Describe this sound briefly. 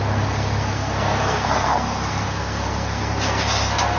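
Electric Heil side-loader garbage truck running at a distance, a steady low hum with a faint hiss over it.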